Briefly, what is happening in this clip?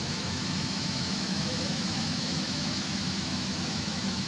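Steady loud rushing background noise with a faint hum, unchanging and with no distinct events.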